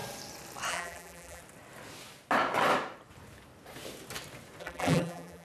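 Kitchen handling noises as a ceramic baking dish is taken out of the oven and set down on the stove: a few separate scrapes and clatters, the loudest a sharp knock near the end.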